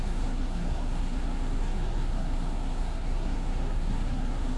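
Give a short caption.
Steady cabin noise of a stationary Opel Insignia: the climate-control fan is blowing on full cold over the engine idling, an even hiss with a deep hum and no change throughout.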